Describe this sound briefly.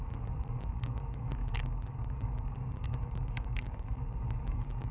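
Wind rumbling over a bike-mounted Garmin VIRB action camera's microphone on a road bike at about 20 mph, steady and heavy in the low end. Irregular sharp clicks and rattles are scattered throughout.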